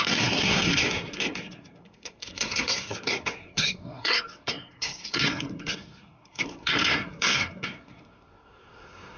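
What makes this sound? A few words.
footsteps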